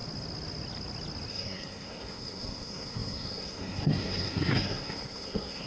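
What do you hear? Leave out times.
Insects trilling in a steady high-pitched buzz with brief breaks, faint.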